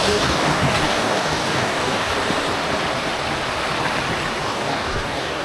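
Shallow mountain stream running over rocks, a steady rush of water, with a few soft knocks near the end.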